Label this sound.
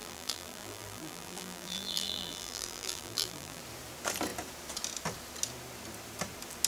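clicks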